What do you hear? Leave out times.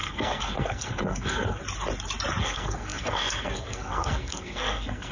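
French bulldog puppy licking and nibbling at an ice cream bar on a stick: faint, irregular wet smacking and licking clicks.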